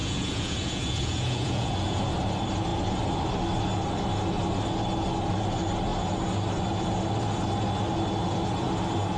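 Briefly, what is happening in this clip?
Fighter jet engines running at high power with a steady high whine, heard from inside the closed cockpit.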